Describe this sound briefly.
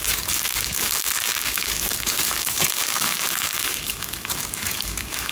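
Hands squeezing, pressing and stretching a large lump of glossy slime packed with foam beads, glitter and clay bits: irregular bursts of sticky crackling and popping.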